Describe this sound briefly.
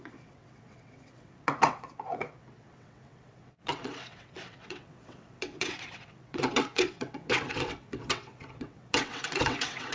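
Plastic toy cookware clacking and tapping: a plastic ladle, lid and pots knocked together and set down, with a little water in them.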